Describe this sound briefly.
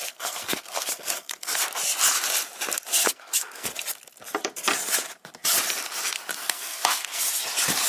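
Packaging being handled by hand: polystyrene foam packing blocks scraping and rubbing against each other and the box, with crackling plastic wrap.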